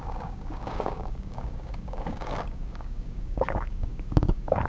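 Close-up handling noises of a bagel breakfast sandwich: soft rustling with a few short crinkles and clicks, sharpest in the second half.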